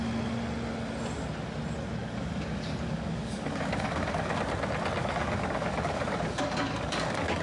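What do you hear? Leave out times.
2015 Takeuchi TB290 excavator's diesel engine running steadily while the machine slews and works its boom.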